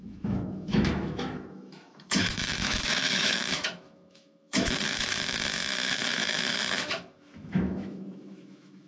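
MIG welder arc buzzing and crackling as it welds a steel tube frame, in two runs: one of about a second and a half and a longer one of about two seconds, with a short pause between. A few quieter knocks come before and after.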